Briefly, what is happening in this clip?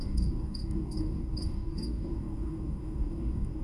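A cricket chirping in short, high chirps that come in scattered groups with long pauses between, over a steady low rumble.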